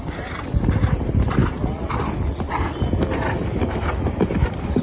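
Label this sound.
horse hooves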